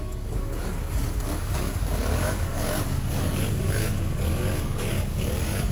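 ATV engines running and revving with a steady low rumble, several four-wheelers idling and pulling through mud.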